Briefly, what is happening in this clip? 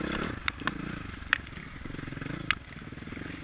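Two-stroke dirt bike engine revving up and falling back again and again as the throttle is worked, with scattered sharp clacks and knocks from the bike over rough ground.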